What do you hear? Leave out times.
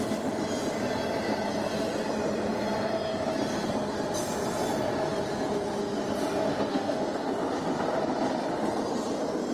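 Canadian National freight train passing close at speed.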